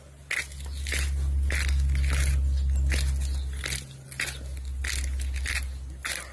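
Footsteps crunching over ground strewn with debris and fragments, at a steady walking pace of about one and a half steps a second, over a steady low rumble.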